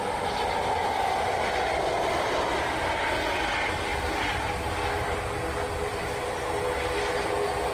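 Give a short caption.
Jet engines of landing Boeing 737 airliners: a steady whine and rumble that falls in pitch as the first jet passes.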